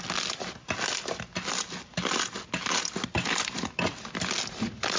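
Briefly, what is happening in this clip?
Hands kneading and squeezing slime.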